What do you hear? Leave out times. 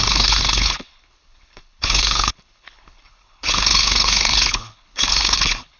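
Crackling and rustling in dry leaf litter.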